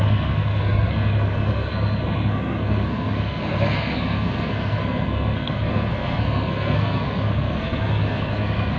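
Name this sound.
ship engine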